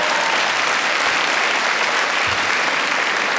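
A large theatre audience applauding steadily, with some laughter mixed in.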